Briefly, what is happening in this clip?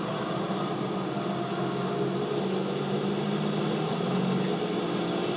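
Car engine running hard under load with road and wind noise, from onboard race-track lap footage played back through computer speakers.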